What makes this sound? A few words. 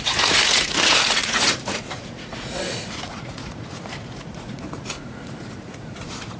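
card pack wrapper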